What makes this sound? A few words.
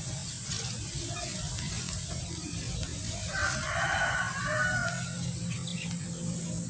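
rooster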